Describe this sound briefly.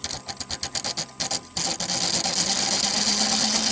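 Texturing tool pressed against a small wooden top spinning on a wood lathe. It makes a string of brief, rapid touches.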